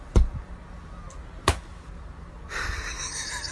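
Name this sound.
handling noise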